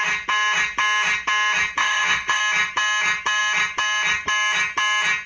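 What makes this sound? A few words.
fire alarm horn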